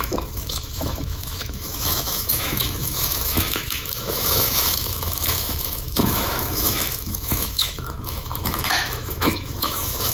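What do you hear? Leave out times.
Close-up mouth sounds of a person eating a seafood boil: wet chewing and lip-smacking, with many sharp clicks and crackles throughout. Plastic-gloved hands peel shrimp and crab shell alongside.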